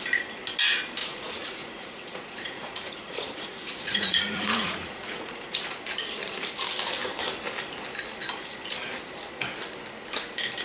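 Spoons and forks clinking and scraping on ceramic plates and bowls as people start eating a meal. There are scattered light clinks, with one sharp clink about a second in.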